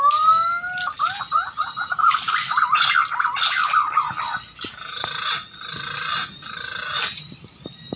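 Birds calling in the forest canopy: a whistled note that rises and is held for about a second, then a run of quick falling notes for about three seconds, with shorter high chirps repeating over the top.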